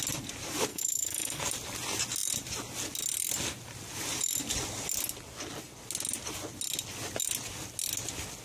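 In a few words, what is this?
ratchet wrench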